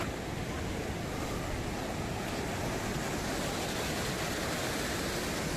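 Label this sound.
ocean waves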